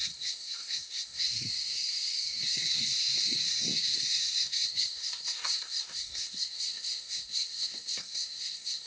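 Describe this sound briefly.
Insects chirping in a fast, even pulse throughout, with a few soft knocks and handling sounds as dough sheets are laid in a frying pan.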